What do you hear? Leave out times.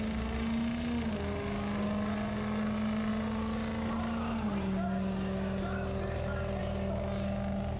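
Diesel truck engines at a drag-strip start line: a steady, loud diesel running close by while a box truck with a compound-turbo 4BT Cummins launches and pulls away down the track.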